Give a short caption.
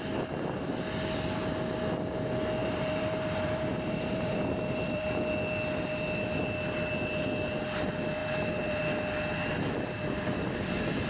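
Regional jets' rear-mounted turbofan engines running at taxi power close by: a loud, steady rush of jet noise, with a thin, steady whining tone through much of it.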